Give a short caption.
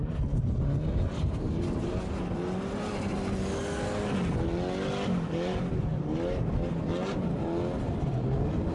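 Nissan SR20-swapped BMW E36's four-cylinder engine revving up and down over and over while the car spins donuts, its tyres sliding through loose dirt.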